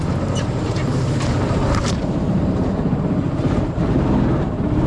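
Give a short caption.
212cc 6.5 hp single-cylinder four-stroke small engine running steadily, driving the surface-drive boat along.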